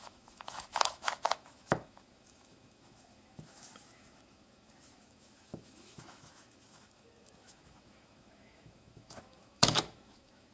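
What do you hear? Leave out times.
Plastic layers of a 3x3 Rubik's cube with sanded-down corners and a lubricated core clicking as they are turned.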